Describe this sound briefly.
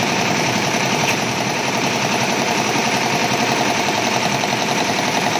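Multi-head computerized embroidery machine running, one needle stitching steadily through the fabric with an even, fast mechanical beat.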